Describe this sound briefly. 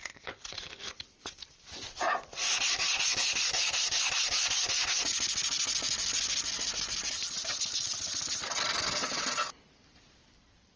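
Hand sanding of an epoxy-coated wooden baseball bat: sandpaper rubbed over the hard resin in quick, even back-and-forth strokes.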